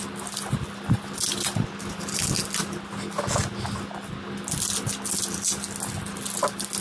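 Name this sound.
plastic wrapper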